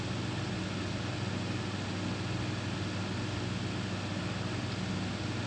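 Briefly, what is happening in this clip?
Industrial thickness planer running steadily, a low hum over an even mechanical whir that holds the same pitch and level throughout.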